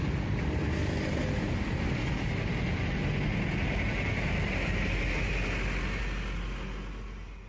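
Busy road traffic, with car and motorcycle engines running in a steady low rumble, fading out near the end.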